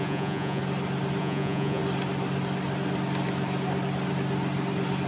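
A steady low hum made of several fixed tones, over a constant hiss, with no change.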